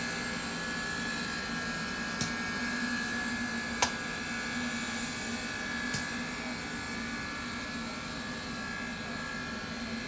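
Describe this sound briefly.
Steam locomotive No. 148, built by the American Locomotive Company in 1920, standing under steam.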